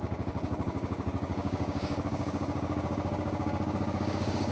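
Motorcycle engine running steadily at low road speed with an even, rapid beat, heard from the rider's seat.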